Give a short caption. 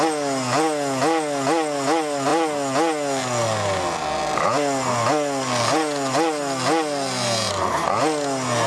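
Small racing minibike engine blipped in quick revs on the grid.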